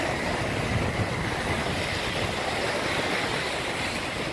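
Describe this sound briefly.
Small surf waves washing onto a sandy beach, with wind gusting on the microphone.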